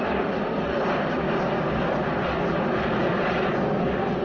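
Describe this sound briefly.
Twin-jet Sukhoi Superjet 100's SaM146 turbofans passing overhead in a display flight.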